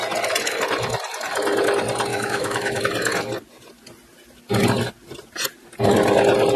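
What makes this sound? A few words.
sewing machine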